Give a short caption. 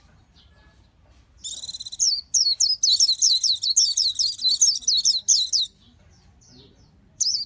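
A white-eye singing: three long bouts of rapid, high warbling.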